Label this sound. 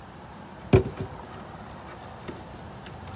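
thump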